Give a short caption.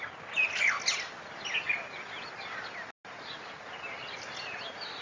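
Several birds chirping and calling, short scattered notes over a faint steady background hiss.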